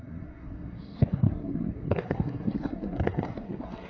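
Fireworks going off: after about a second, a rapid, irregular run of sharp bangs and cracks, several a second.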